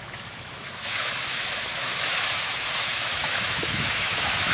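Magur catfish fry churning the pond surface in a feeding frenzy as powdered feed is scattered over them. A steady hissing splash starts about half a second in, with a few faint ticks near the end.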